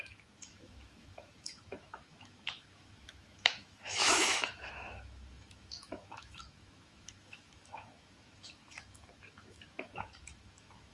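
Close-up chewing of a frozen ice cream bar: soft, wet mouth clicks scattered throughout, with one louder, noisier mouth sound about three and a half seconds in.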